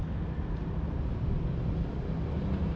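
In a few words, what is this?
vehicle engine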